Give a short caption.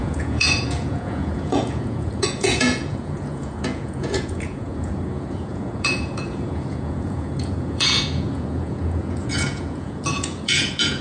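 Metal fork and knife clinking and scraping on a ceramic plate while cutting up a piece of chicken: about a dozen sharp, scattered clinks.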